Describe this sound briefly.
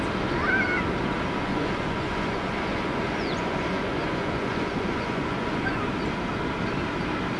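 Distant jet airliner engines running steadily, with a thin, steady whine over the rumble.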